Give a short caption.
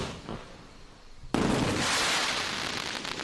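A 42-shot, 500-gram 1.4G fireworks cake (Raikeo Ti-Gold Coconut with Blue Pearl) firing in volleys.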